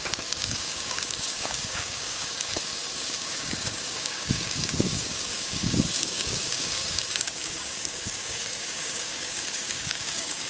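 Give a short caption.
Goat liver sizzling as it fries in a large metal wok, stirred with a perforated metal skimmer that scrapes and clicks against the pan.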